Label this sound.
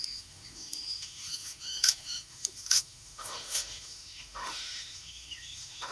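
chicken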